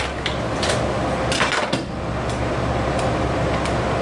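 Light plastic key clicks, several in the first two seconds and then a few fainter ticks, over a steady low room hum. The pause comes while 16 times 48 is being worked out on a calculator.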